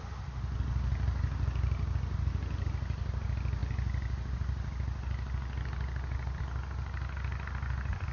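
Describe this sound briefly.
Wind buffeting the microphone.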